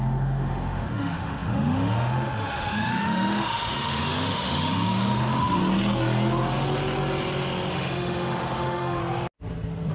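Drift cars sliding on track: engines revving hard, their pitch climbing and dropping again and again, with tyres squealing throughout. A brief cut about nine seconds in.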